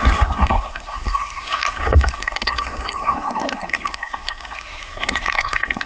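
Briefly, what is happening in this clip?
Water gurgling and sloshing around a camera held just under the surface.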